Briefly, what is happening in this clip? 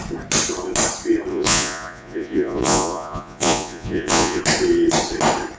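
Toy cap-gun caps popping one after another as a blue laser beam ignites them.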